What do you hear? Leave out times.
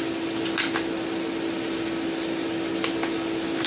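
Steady hum of a wall-mounted electric fan running.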